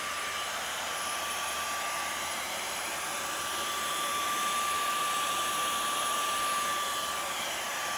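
Cordless stick vacuum, held in the hand without its wand, running steadily: an even rush of air with a steady whine over it.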